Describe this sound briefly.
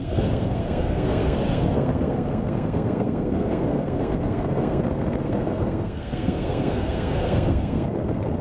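Skydiving freefall wind rushing over the camera's microphone: a loud, steady, rumbling roar that swells and eases now and then.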